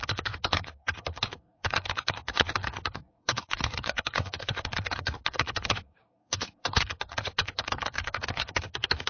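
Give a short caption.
Typing on a computer keyboard.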